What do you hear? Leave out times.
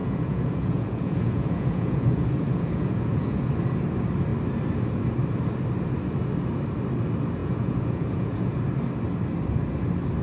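Steady low drone of a car driving, heard from inside the cabin: engine and tyre noise from the road.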